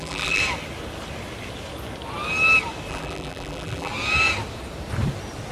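Waterfowl calling: three pitched calls of about half a second each, spaced nearly two seconds apart, each rising and then dipping slightly in pitch.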